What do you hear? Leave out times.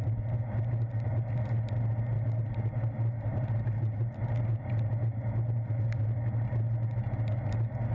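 Steady, loud low rumble of wind and road vibration picked up by a handlebar-mounted GoPro Hero 2 on a bicycle rolling over wet pavement, with scattered faint ticks.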